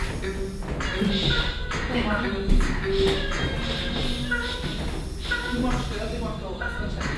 basel, dreispitz, shift festival, zelt, installation im zugwagon - basel, dreispitz, shift festival, installation im zugwagon 02
von denise kratzer&jan jänni in einem zugwagon + publikum
soundmap international
social ambiences/ listen to the people - in & outdoor nearfield recordings